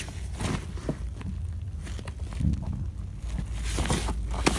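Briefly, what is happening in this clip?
Rustling and handling noise of a hand moving through the contents of a fabric bag's compartment.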